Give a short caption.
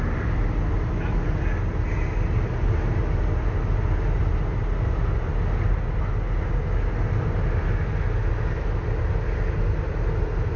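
1967 Chevrolet pickup truck driving at road speed: a steady, deep rumble of engine, drivetrain and tyre noise that holds even throughout.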